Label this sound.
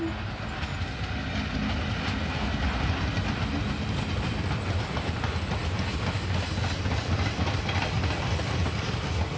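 train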